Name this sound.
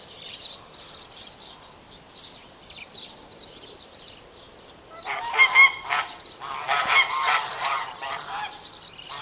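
birds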